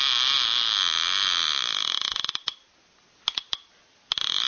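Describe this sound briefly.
Fast mechanical ratcheting whir in two long runs.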